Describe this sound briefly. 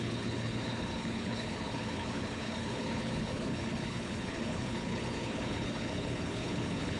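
Ship's deck crane machinery running steadily while hoisting a heavy load: a constant mechanical drone with a steady whine over it.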